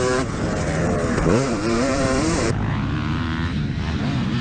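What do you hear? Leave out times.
Two-stroke dirt bike engine being ridden hard, its revs rising and falling again and again, with wind rushing over the bike-mounted microphone.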